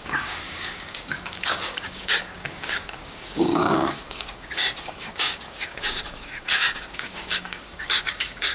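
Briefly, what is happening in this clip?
A Jack Russell terrier playing tug with a rubber toy bone: a run of irregular clicks and scrapes from teeth and claws.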